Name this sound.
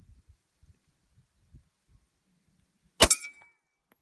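pistol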